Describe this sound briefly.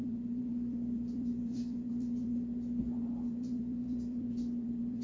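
A steady, low electrical hum on one pitch.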